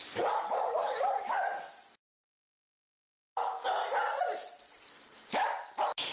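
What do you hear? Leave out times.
A dog barking and yipping in short repeated bursts.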